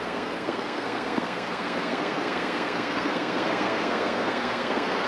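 Steady hiss of worn old television soundtrack audio, slowly growing a little louder, with no clear sound events in it.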